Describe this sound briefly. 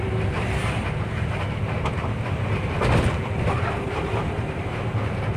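Intercity bus engine running steadily under way, heard from inside the cabin as a continuous low rumble.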